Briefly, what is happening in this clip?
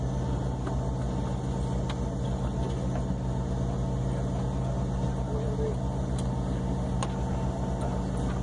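Jet airliner's engines and air system heard inside the cabin.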